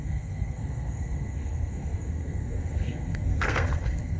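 A low, steady rumble, then a short splash about three and a half seconds in as a hand plunges into shallow water.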